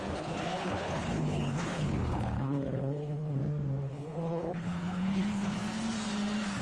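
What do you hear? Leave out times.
Rally cars at full throttle on a gravel stage, one after another: each engine revs up and drops back at every gear change, over a wash of loose gravel under the tyres. The sound changes abruptly several times as one car gives way to the next.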